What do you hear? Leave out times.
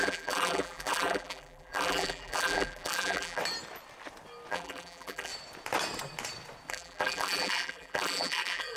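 A rapid string of gunshots at steel targets, with the steel plates clanging and ringing after the hits.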